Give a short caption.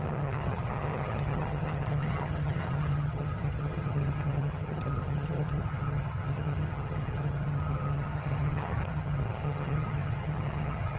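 Tracked demolition excavator's diesel engine running under load, with crunching and knocks of concrete and debris breaking off and falling as the grapple tears at the building. A high beeping, like a back-up alarm, comes and goes in the background.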